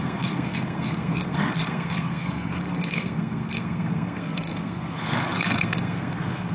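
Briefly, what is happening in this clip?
A wrench clicking and scraping on the bolts of a geoprobe monitoring-well box's metal lid as the lid is unbolted and lifted off.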